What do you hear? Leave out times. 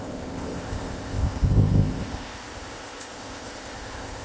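City street ambience with traffic going by, broken by gusts of wind buffeting the microphone.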